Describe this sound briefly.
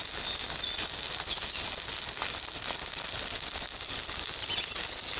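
Steak frying in hot fat in a cast-iron skillet: a steady crackling sizzle that eases slightly, broken by a few sharp ticks.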